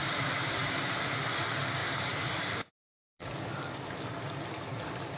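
Marinated chicken pieces sizzling and bubbling in a pan, simmering in the water released from the chicken. The sound cuts out for about half a second near the middle, then comes back with less hiss.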